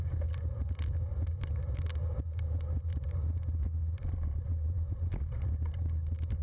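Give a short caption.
Bicycle rolling over a loose gravel road, recorded by a handlebar-mounted camera. A loud, steady low rumble of wind and road vibration fills the microphone, with scattered clicks and rattles from the tyres on the gravel.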